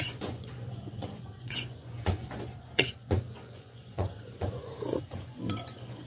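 Metal spoon clinking and scraping against a soup bowl and a plate in short, irregular knocks, with the mouth sounds of a man eating soup and noodles.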